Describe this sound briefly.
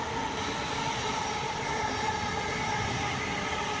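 Thameslink Class 700 electric multiple unit running along the platform, its traction motors whining in several steady tones that drift slightly lower in pitch, over the rumble of wheels on rail.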